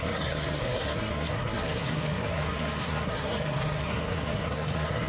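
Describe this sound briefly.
Tractor engine running steadily under load while pulling a reversible plough, heard from inside the cab, with a steady high whine above the engine note.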